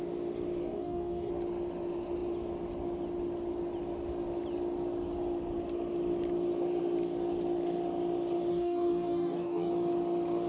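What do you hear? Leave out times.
Motorboat engine running at a steady speed out on the lake: an even drone that holds one pitch and grows slightly louder.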